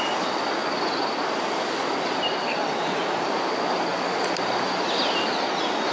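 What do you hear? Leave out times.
Outdoor ambience: a steady background hiss with a continuous high insect drone and scattered short, high chirps of small birds.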